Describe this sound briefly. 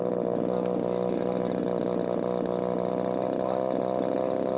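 Engine of a large radio-controlled model warplane running on the ground, held back by hand. It idles steadily.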